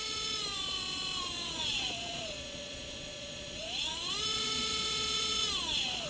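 ES121 motion-control electric screwdriver's small brushed motor and planetary gearbox whining, its pitch rising with speed, easing down to a slower steady run, then rising again and winding down to a stop near the end. The speed follows the rotation of the hand holding it.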